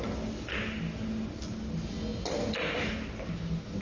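A billiard cue striking a carom ball, a sharp click about two and a half seconds in, followed a moment later by a louder knock of ball on ball or cushion with a short ring.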